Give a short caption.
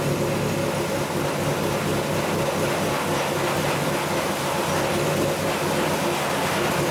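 Chevrolet Corsa 2.0 eight-valve engine idling and being revved in a series of blips.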